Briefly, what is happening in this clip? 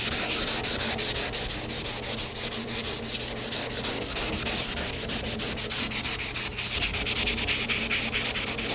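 Hand wet-sanding of the painted cabinet of a 1944 Delta Unisaw with 400-grit paper and soapy water.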